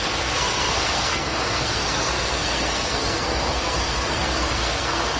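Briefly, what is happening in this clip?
Steady outdoor background rushing noise, with a few faint, short high chirps of small birds now and then.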